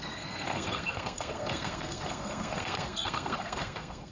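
Quarter-scale model streetcar rolling on its track, its wheels making irregular clicks and clacks against the rail.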